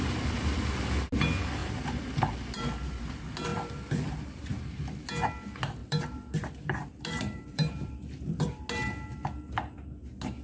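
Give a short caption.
Wooden spatula stirring and tossing sliced king oyster mushrooms and carrot in a frying pan.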